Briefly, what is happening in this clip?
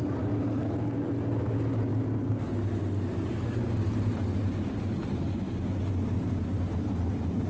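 A field of dirt late model race cars with GM 602 crate V8 engines circling the track at slow pace speed, lining up two by two for a restart. Their blended engine drone is steady, with the pitch rising and falling slowly as cars pass.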